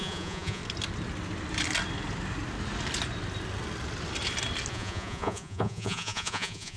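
Street ambience: a steady engine-like traffic hum with scattered sharp clicks and knocks, growing quieter over the last couple of seconds.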